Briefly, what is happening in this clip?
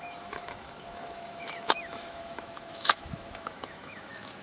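A cardboard phone box handled while its paper seal sticker is peeled off: light rustling with a few sharp clicks and taps.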